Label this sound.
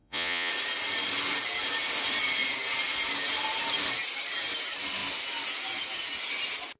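power tool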